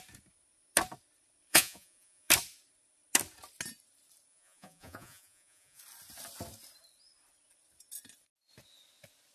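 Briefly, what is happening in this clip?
Wood being chopped with a blade.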